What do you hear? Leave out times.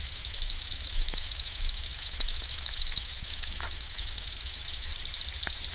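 Underwater hydrophone recording in a lake: a steady high-pitched buzzing and whirring of aquatic life, made of rapid fine ticks, over a low rumble, with a few faint clicks.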